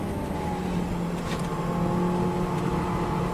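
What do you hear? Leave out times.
SEAT León Cupra 280's turbocharged 2.0-litre four-cylinder engine, heard from inside the cabin on a fast track lap.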